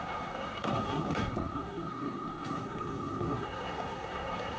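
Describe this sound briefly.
Grated pumpkin simmering and bubbling in a steel pot.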